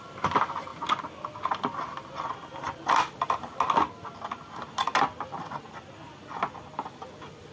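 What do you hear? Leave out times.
Handling noise of a computer motherboard being worked loose and lifted out of its sheet-metal chassis.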